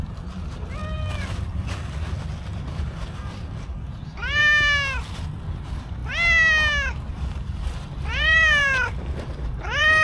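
Domestic cat meowing up at a person: one faint short meow, then four loud drawn-out meows about two seconds apart, each rising and then falling in pitch.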